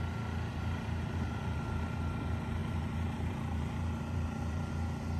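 JPC HT15 mini excavator running steadily as it tracks along, with a low pulsing beat from the engine and a steady high whine over it.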